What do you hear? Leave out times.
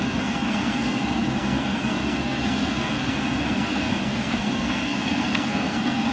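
JCB 3DX backhoe loader's diesel engine running steadily while its backhoe arm digs soil.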